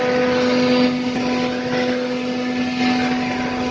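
A CNC router's spindle running with a steady even whine over a hiss.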